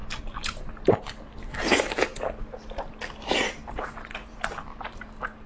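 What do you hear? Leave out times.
Close-miked chewing and biting of soft braised beef tendon: wet mouth smacks and clicks.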